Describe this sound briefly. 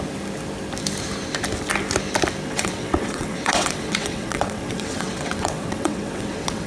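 Silicone spatula mixing thick avocado cream cheese batter in a glass bowl: faint scraping, with irregular light taps and clicks of the spatula against the glass. A low steady hum runs behind it.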